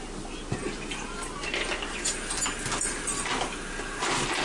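Scattered small clicks, knocks and rustles of plastic drink bottles being handled and drunk from at a table, thicker in the second half.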